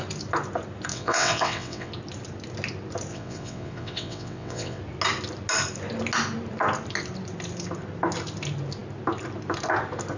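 Metal spoon mixing chicken pieces in a wet yogurt-and-spice marinade in a bowl: irregular light clicks and taps of the spoon against the bowl, a few of them sharper.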